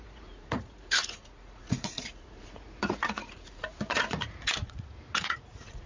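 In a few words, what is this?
kitchen utensils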